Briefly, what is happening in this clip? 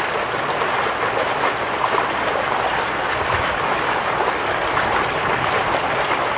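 The almost-frozen Bow River flowing, a steady, even rush of moving water.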